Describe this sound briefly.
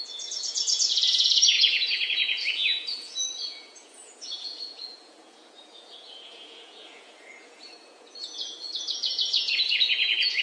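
A small songbird singing.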